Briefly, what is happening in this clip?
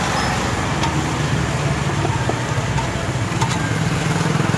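Street traffic.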